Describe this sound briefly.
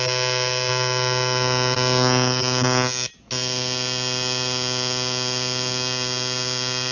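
Tattoo machine buzzing steadily as its needle inks a script name into forearm skin.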